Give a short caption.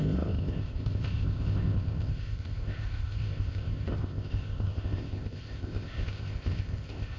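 Wind buffeting a bike-mounted action camera's microphone at race speed, with the bicycle rattling and knocking as it rides over bumpy grass.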